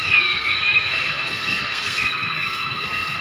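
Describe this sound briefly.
Small camera drone's propellers whining steadily, several high tones together.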